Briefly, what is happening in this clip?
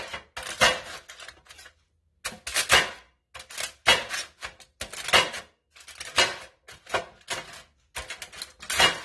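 A wooden skewer jabbing holes through aluminium foil in a foil-lined metal baking pan: quick, irregular runs of crinkly taps and ticks.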